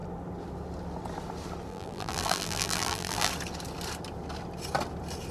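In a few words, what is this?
paper wrapper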